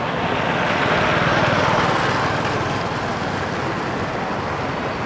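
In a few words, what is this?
ambient noise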